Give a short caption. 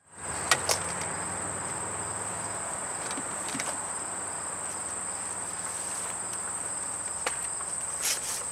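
Steady, high-pitched insect drone, one unbroken tone, with occasional light knocks and clatters as things are moved about in a car trunk.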